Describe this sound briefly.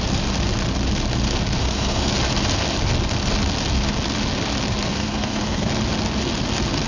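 Heavy rain pelting the windshield and roof of a Mazda RX-8, heard from inside the cabin as a dense, steady hiss over the low hum of the car's rotary engine and tyres on the wet road.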